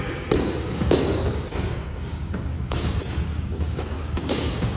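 Basketball dribbled on a hardwood gym floor: about seven bounces at an uneven pace, each followed by a brief high ring.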